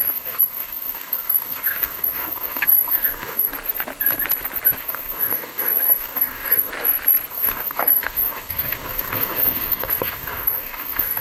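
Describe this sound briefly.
Mountain bike rolling down a rough, stony singletrack: the bike rattling and clicking over the ground.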